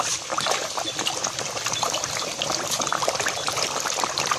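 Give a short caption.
A crowd of Nile tilapia thrashing at the pond surface as they take feed, making a continuous patter of many small splashes.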